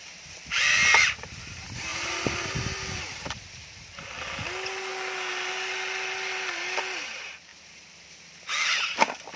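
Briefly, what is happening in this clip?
A Huina remote-control toy excavator's small electric motors whining as the arm and bucket move.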